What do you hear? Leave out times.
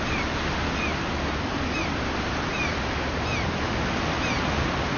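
A quiet outdoor background hiss.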